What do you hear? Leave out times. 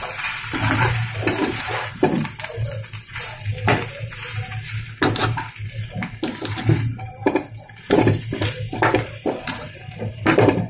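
A perforated metal spoon stirring boiled potatoes and spices in a metal kadai, scraping and clinking irregularly against the pan.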